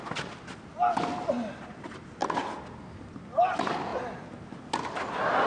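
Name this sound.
tennis rally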